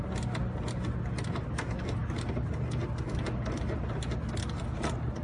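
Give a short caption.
Hand ratchet clicking in many quick strokes as a small 5.5 mm bolt on the rear mode door actuator is backed out, over a steady low hum.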